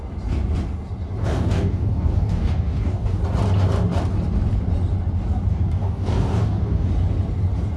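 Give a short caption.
Tram running along its track, heard from inside the car.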